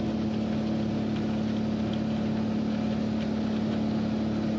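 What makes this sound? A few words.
aircraft engine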